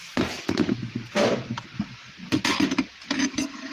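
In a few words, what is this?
cutlery on bowl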